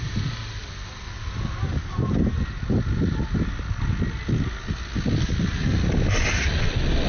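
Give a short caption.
Renault Duster's dCi diesel engine working hard as the 4x4 ploughs through soft sand, growing steadily louder as it comes closer.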